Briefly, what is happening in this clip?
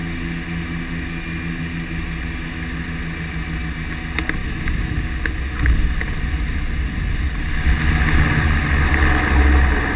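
Cockpit sound of a DHC-6 Twin Otter's PT6A turboprop engines and propellers on short final, a steady droning hum.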